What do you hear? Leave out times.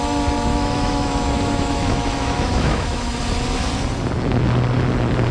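Multirotor drone's motors and propellers whining steadily, heard from the drone's own camera microphone, with a shifting cluster of pitches.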